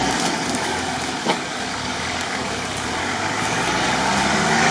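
Off-road 4x4's engine running at low speed, its note rising and getting louder over the last couple of seconds. A single short knock about a second in.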